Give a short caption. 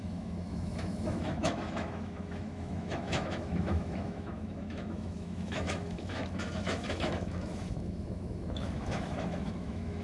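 Tata Hitachi Zaxis 220 excavator's diesel engine running steadily under load, with irregular clanks and scrapes as the steel bucket digs into rocky soil.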